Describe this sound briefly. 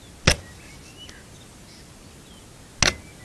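A gull's bill pecking and knocking against the camera trap's housing.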